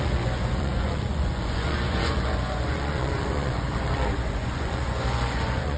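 Steady hum of a large multirotor drone's propellers as it hovers, its pitch wavering slightly as the motors adjust.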